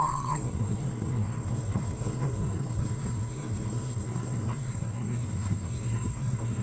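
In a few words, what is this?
monkey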